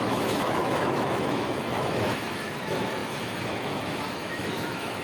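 Bowling alley noise: a bowling ball rolling down the lane, the sound swelling around half a second in as it reaches the pins, over the steady rumble of the alley. A sharp knock near the end as a ball is set down on the lane.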